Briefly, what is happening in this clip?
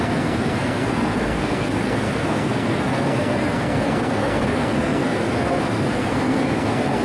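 Heavy rain pouring steadily onto a paved road and open ground: a dense, even hiss.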